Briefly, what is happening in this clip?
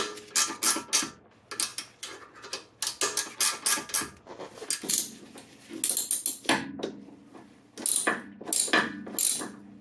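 Hand ratchet wrench clicking in quick runs as bolts are tightened, with scattered clinks of metal tools.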